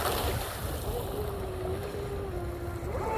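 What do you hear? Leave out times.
Electric motor and propeller of an Oxidean Oxi-digger 34-inch wooden RC outrigger boat, running at speed across a pond.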